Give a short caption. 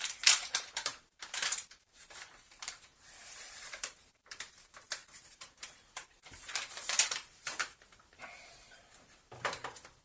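Plastic bag of grated Grana Padano cheese crinkling and rustling in the hands as it is opened and handled.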